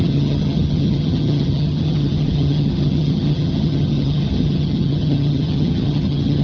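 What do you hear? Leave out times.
Steady noise of a jet airliner's engines and rushing air heard inside the passenger cabin.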